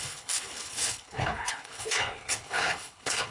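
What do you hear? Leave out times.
Handling noises at a wooden table.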